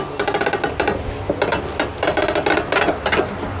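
Rapid runs of light, slightly ringing clicks, several a second, in two bursts: one in the first second and a longer one from about one and a half seconds in to near the end.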